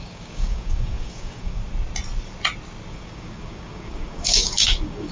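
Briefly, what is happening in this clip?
Sharp clicks and light scrapes of small hand tools against a Samsung Galaxy A52s 5G's parts during a screen replacement.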